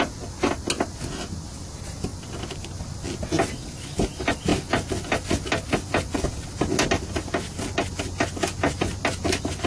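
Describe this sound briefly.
Screwdriver turning out the screws that clamp the window glass to the regulator bracket, with runs of quick metallic clicks coming and going throughout.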